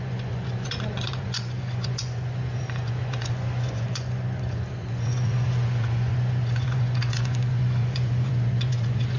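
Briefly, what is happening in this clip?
Gasoline chainsaw engine parts and hand tools clinking and tapping as they are handled and fitted into the saw's housing, with scattered sharp clicks over a steady low hum.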